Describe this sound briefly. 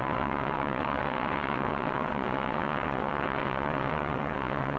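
Bell 429 GlobalRanger twin-turbine helicopter climbing away after takeoff.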